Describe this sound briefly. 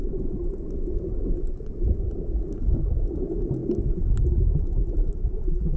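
Muffled underwater sound picked up by a camera held below the surface.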